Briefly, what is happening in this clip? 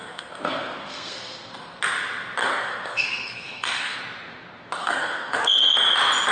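Table tennis rallies: the plastic ball clicking in quick succession off the rubber-faced bats and the tabletop, in several rallies separated by short pauses between points.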